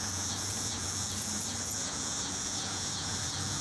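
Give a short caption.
Annual cicadas (Neotibicen) singing in the tree canopy: a loud, high, pulsing buzz that holds steady throughout.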